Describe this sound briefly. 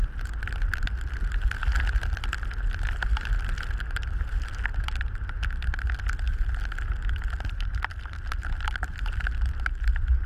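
Handcycle ridden at speed on a flooded, wet track: wind buffets the cycle-mounted camera's microphone with a heavy rumble, and the tyres hiss through standing water. A steady high whine from the handcycle runs beneath, with many small ticks of water spattering the camera housing.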